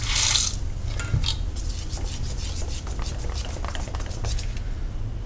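Wire whisk scraping and rubbing against a stainless steel bowl while beating a thick batter, in quick repeated strokes. A short hiss sounds about half a second in and again at the very end.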